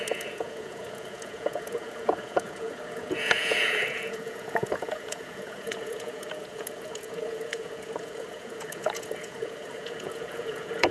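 Underwater sound of a scuba diver's regulator exhaust bubbles: a hiss of bubbles dies away just after the start and another burst comes about three and a half seconds in. Between them a steady low hum and many scattered sharp clicks.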